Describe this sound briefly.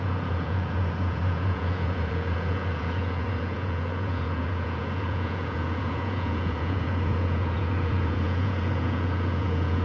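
Diesel engines of heavy earthmoving machines, a Sumitomo hydraulic excavator digging with a Komatsu bulldozer working nearby, running with a steady deep drone.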